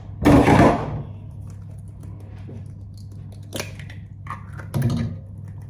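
Kitchen handling noises: a loud, brief clatter about half a second in, then a few light taps and cracks near the end as an egg is knocked against a bowl and its shell pulled open.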